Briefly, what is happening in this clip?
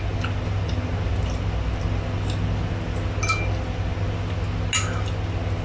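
Metal spoon clinking against a porcelain bowl while eating, with small clicks and soft eating sounds; the loudest clink.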